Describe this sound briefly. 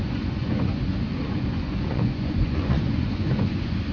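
Rain pattering on a car's windscreen and body, heard from inside the moving car over the low rumble of engine and tyres on a wet road.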